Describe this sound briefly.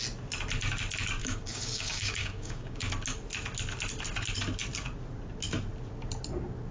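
Computer keyboard typing.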